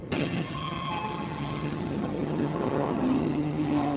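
Odakyu electric commuter train standing at a station platform, heard from inside the car: steady running and station noise, with a short falling two-note tone about a second in.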